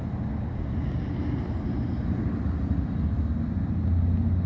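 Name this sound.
traffic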